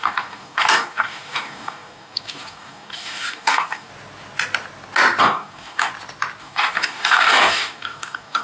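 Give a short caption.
Interlocking jigsaw-style toy train track pieces being slid across a tabletop and pressed together: scattered clicks, taps and short scrapes.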